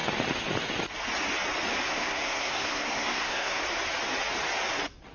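Heavy rain pouring down in a steady hiss, with a brief break about a second in. The hiss cuts off sharply near the end.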